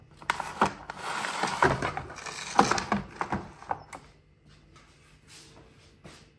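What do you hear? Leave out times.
Irregular knocks, clicks and clatter of objects being handled in a small room.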